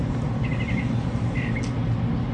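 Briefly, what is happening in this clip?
Birds chirping in short calls, some in quick runs of several notes, over a steady low hum.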